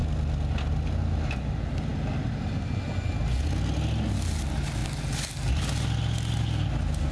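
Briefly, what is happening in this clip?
Ford F-150 pickup's engine revving under load as the stuck truck tries to drive out of a muddy creek bed.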